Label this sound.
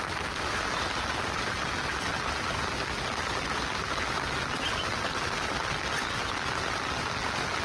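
rain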